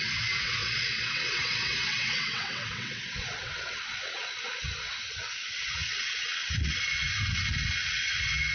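Union Pacific double-stack intermodal freight train rolling past, a steady hiss of the cars on the rails. From about six seconds in, low thumps and buffeting grow louder.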